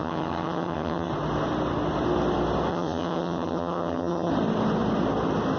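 Steady street traffic noise, with a faint engine tone through the middle seconds that drops lower near the end.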